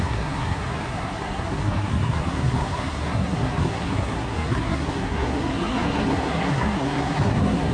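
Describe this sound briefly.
Steady rush of turbulent water churning below a low dam.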